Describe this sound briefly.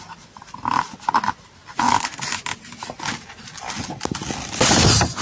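Pages of a paper picture book being handled and turned: faint scattered rustles and soft clicks.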